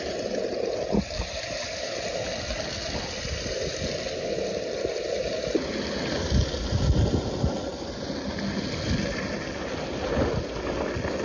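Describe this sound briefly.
Water hissing and spraying from a leak in a worn layflat hose, shooting high into the air.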